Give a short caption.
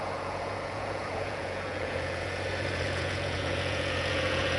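Caterpillar 302.5C mini excavator's diesel engine running steadily while the machine digs, with a whine from the hydraulics that rises and falls as the boom and bucket move.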